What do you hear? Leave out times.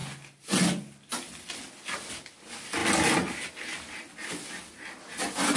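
Rough scraping strokes of a hand tool working a wet cementitious waterproofing coat over a bathroom's cement floor.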